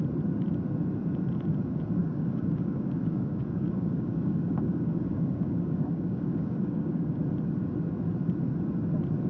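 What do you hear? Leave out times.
Steady cabin rumble of a Boeing 737-300 airliner on its descent to land, a low, even roar of engines and airflow heard from a window seat inside the cabin.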